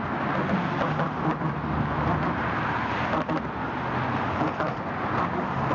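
Busy road traffic: cars passing close by in a steady rush of tyre and engine noise, with a low hum underneath.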